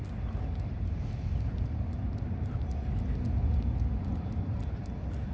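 Outdoor city street ambience: a low, steady rumble of traffic and wind on a phone's microphone, with faint, regular footsteps of someone walking.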